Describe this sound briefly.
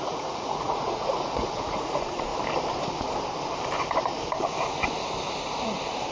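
Shallow stream running steadily over rocks, with short splashes and knocks from a hooked trout being played at the surface and landed in a net.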